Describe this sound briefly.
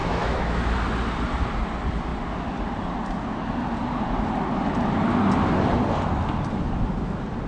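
Road traffic: about four cars pass one after another, each a rush of engine and tyre noise that swells and fades.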